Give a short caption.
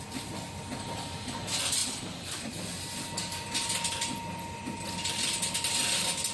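Factory machinery running, with a dense, steady metallic clatter of small steel screw blanks rattling in a machine bowl and a steady whine.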